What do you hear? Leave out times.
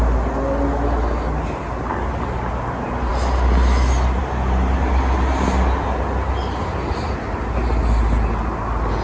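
Scattered small knocks and clicks on a workbench.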